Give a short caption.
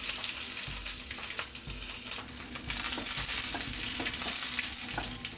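Tempering in hot oil in a nonstick frying pan: freshly added curry leaves, dried red chillies and mustard seeds sizzling and spitting, stirred with a wooden spatula.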